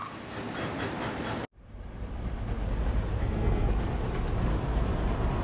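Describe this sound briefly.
Tesla Model S stopping hard from about 100 km/h, its tyres squealing in short broken chirps over a steady rush of road and wind noise. Three such stops are heard, the sound cutting abruptly from one to the next.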